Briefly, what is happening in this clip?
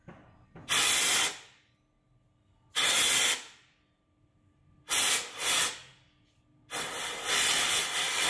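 Teddy bear stuffing machine blowing fiberfill.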